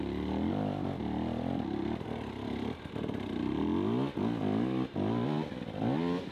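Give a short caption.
Dirt bike engines revving hard in repeated throttle bursts, the pitch sweeping up and falling back again and again as the bikes claw up a steep, loose climb under heavy load.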